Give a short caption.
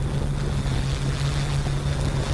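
Yuneec Typhoon G quadcopter's electric motors and propellers, heard from the GoPro slung beneath it.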